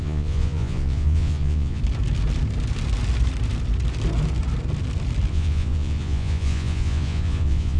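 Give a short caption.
Car driving on winding mountain roads, heard from inside: a steady low engine and tyre rumble with road noise.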